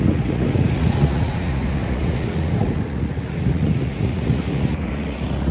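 Steady wind rumble on the microphone mixed with the drone of road traffic passing along a seaside road.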